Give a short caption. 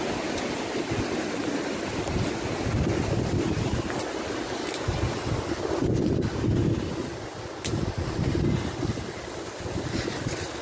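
Low rumbling wind and handling noise on the microphone.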